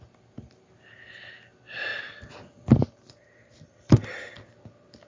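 Handling noise from a phone camera being moved around: two sharp knocks about a second apart, with faint breathy puffs before them.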